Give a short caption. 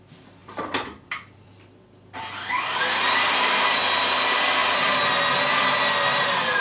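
Scattered light knocks and clinks of kitchenware.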